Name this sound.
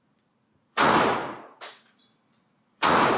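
pistol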